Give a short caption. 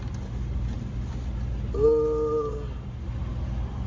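Steady low rumble of an idling car engine.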